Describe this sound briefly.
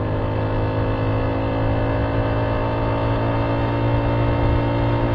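Honda C70's small single-cylinder four-stroke engine cruising through an aftermarket banana-style ('pisang') exhaust, its note rising and falling gently with the throttle.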